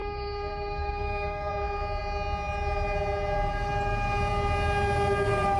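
Pakistan Railways PHA-20 diesel-electric locomotive sounding its multi-note air horn in one long blast as it runs through the station at speed, the chord dropping in pitch near the end as the locomotive passes, over the growing rumble of the engine and train.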